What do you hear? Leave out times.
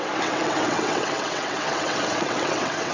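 Tractor diesel engine, the Perkins in an Ursus C-360 3P, running steadily under load while it pulls a seed drill.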